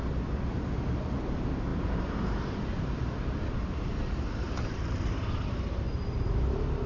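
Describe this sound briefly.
Steady low traffic noise of a busy city street.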